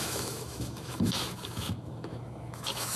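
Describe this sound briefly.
Soft rustling and scraping handling noise.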